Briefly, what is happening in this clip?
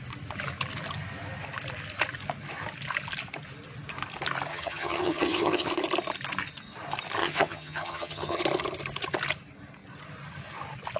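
Hands squeezing and kneading soft wet red dirt in muddy water in a basin: irregular squelching and sloshing with occasional splashes, over a steady low hum.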